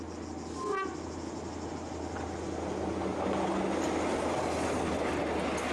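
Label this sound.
diesel train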